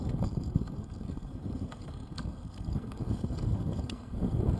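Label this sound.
wind noise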